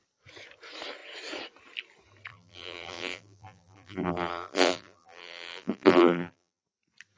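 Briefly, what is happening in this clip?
Close-miked chewing and wet mouth sounds of a man eating curry and rice by hand, in short bursts.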